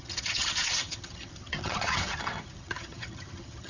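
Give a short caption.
Plastic card sleeves rustling as trading cards are slid into them, in two short stretches.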